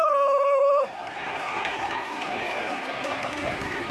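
A spectator's loud, held shout lasting about a second, then crowd applause and cheering for a wrestling pin.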